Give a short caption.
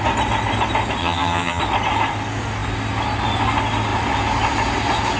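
Heavy diesel dump truck running with its bed tipped up, unloading sand.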